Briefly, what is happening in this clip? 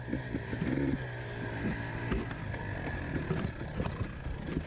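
Dirt bike engine running under way on a trail, its pitch rising and falling again and again as the throttle opens and closes, heard close up from the bike.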